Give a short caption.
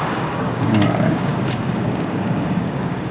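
Metal grill tongs clicking against a slotted grill grate and a metal sheet pan as bacon-wrapped jalapeno poppers are lifted off.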